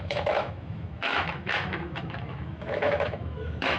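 Kitchen clatter: a handful of irregular sharp clicks and knocks, as of kitchenware being handled, the loudest about a second in.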